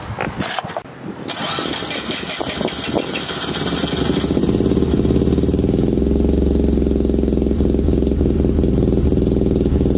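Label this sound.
rotary engine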